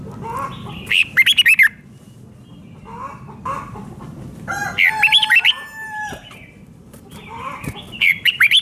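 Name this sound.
bulbul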